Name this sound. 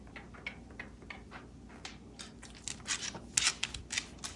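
dog claws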